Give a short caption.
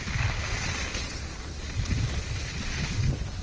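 Wind buffeting the microphone of a skier's action camera during a fast descent, mixed with skis hissing and scraping over snow.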